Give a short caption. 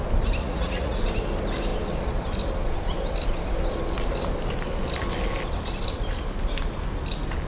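Birds chirping: many short, scattered high chirps over a faint, low, steady outdoor rumble.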